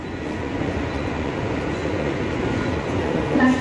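Mumbai suburban electric local train (Central Railway EMU) pulling into a platform, a steady rumble that grows gently louder as it approaches.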